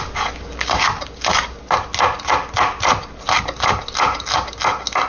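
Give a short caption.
Chef's knife chopping green Cheongyang chili peppers on a wooden cutting board.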